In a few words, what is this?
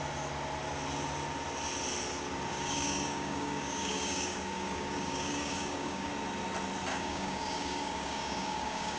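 wood lathe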